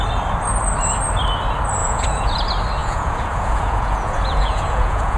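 Wild birds chirping and twittering at intervals outdoors, with short high calls and quick downward-sweeping notes, over a steady low rumble.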